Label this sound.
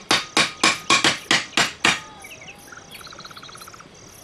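hammer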